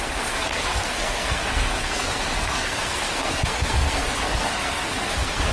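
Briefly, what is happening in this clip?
Shallow stream running over stones: a steady rush of water, with occasional low rumbles.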